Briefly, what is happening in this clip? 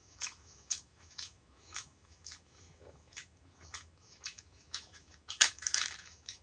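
Close-miked chewing.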